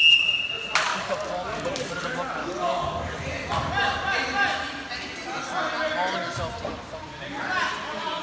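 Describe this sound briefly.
Basketballs bouncing on a gym floor and players' shoes on the court during a basketball game, with players and spectators shouting, echoing in the gym.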